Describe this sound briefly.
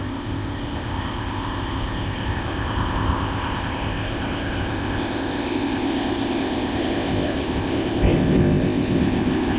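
Mack LR garbage truck approaching at low speed, its engine running and growing louder.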